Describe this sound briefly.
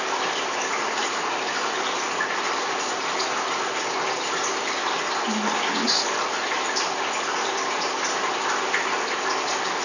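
Steady, even rushing background noise.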